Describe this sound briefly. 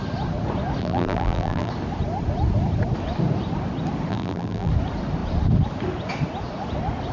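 A rapid, steady series of short repeated chirping calls from a small animal in the background.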